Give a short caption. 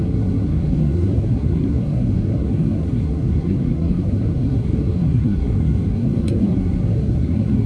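Cabin noise of a Boeing 737-800 on final approach, heard from a seat over the wing: a steady, loud low rush of airflow and CFM56 engines, with a faint steady high whine above it.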